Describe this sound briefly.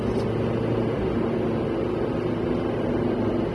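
Steady engine and tyre noise heard from inside a moving vehicle cruising on a highway: a continuous rumble with a hum whose pitch drifts slightly.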